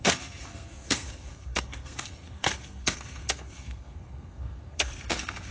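Sickle blade hacking through green corn stalks: a series of about nine sharp chops at irregular intervals.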